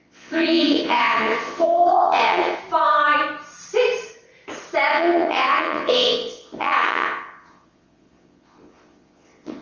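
Speech only: a woman's voice calling out the dance counts in short groups.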